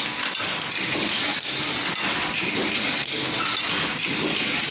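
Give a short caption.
Hot-forging hexagon-nut production line running: a loud, continuous machinery din with frequent irregular metal clanks and thuds from the feeding and forging press.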